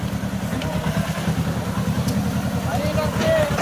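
Mahindra Jivo mini tractor's diesel engine idling with a steady, rapid low throb.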